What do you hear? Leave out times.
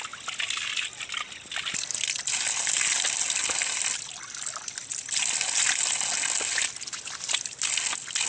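Water running from a bamboo pipe spout and splashing onto wet ground and stones, with small irregular splashes throughout.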